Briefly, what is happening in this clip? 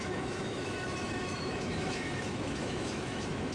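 Intermodal freight train's well cars rolling through a level crossing, wheels clattering over the rail joints with thin drifting wheel tones.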